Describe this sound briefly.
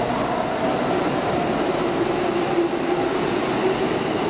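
Electric commuter train running.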